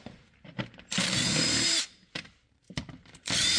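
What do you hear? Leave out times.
Cordless power driver with an 8 mm socket spinning out bolts along a plastic bumper trim.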